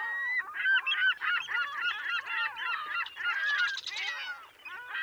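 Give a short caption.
A flock of birds honking and calling, faint.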